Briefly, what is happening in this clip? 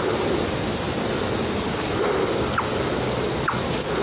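Eastern chipmunk giving its chip call, a chipmunk's alarm call: five short, sharp chirps at uneven intervals, over a steady high trill of insects.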